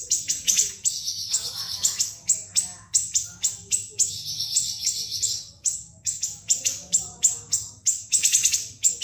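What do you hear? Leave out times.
Siri-siri songbird singing a long, rapid run of sharp, high-pitched notes and fast rattling trills, broken by a few brief pauses.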